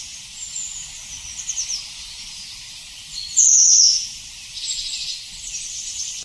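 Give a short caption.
Small bird singing.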